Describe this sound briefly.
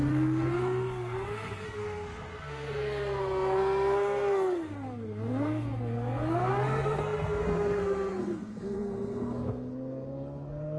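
Porsche 911's flat-six engine revving hard.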